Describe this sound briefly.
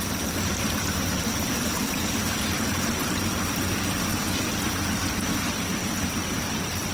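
Water running and trickling steadily over a low hum and a steady high-pitched whine.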